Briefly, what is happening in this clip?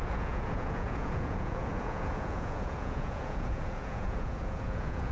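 Airbus A350-941 jet airliner with Rolls-Royce Trent XWB engines, heard as a loud, steady rumble of engine noise with no clear breaks.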